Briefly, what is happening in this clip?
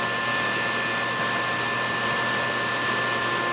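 Vacuum-powered grooming brush running steadily as it is worked through a dog's coat.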